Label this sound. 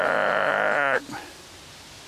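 chicken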